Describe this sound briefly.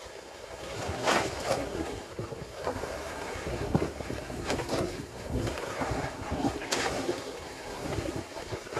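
Wind buffeting the microphone over the wash of sea water around a wooden outrigger fishing boat. Occasional sharp knocks come from fish and plastic basins being handled on the deck.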